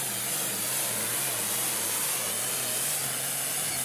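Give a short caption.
Hot farm class pulling tractor's turbocharged diesel running wide open under full load, dragging a weight-transfer sled.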